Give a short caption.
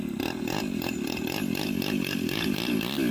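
Gasoline engine of a large-scale RC aerobatic plane, a GP76 turning a 24x9 propeller, running at low throttle through landing and taxi.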